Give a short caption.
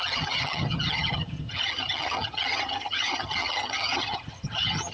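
Electric motor and gearbox of a toy RC off-road crawler whirring in short, uneven stop-start bursts as it drives over dry, cracked dirt.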